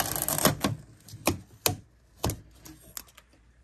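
Packing tape being peeled off the plastic interior of an inkjet printer: a short rasping rip, then a few sharp, separate plastic clicks and taps.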